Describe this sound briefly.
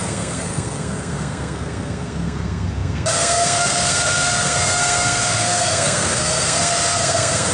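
Handheld electric Multipro paint spray gun running and spraying paint, a steady motor whine with a hiss of atomised paint. The whine bends in pitch now and then.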